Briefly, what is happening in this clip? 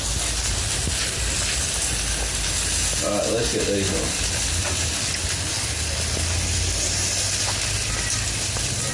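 Meat sizzling on a barbecue grill, a steady hiss with a few sharp pops.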